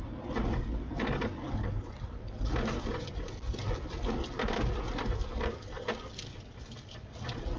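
Strong gusty wind from a nearby tornado rumbling on the microphone, with scattered irregular knocks and spatters, the loudest about four and a half seconds in.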